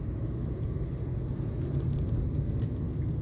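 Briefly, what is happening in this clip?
Steady low rumble of a car driving along a road, with engine and tyre noise heard from inside the cabin.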